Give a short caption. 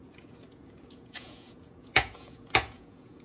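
Kitchen knife knocking on a wooden cutting board as jalapeños are cut.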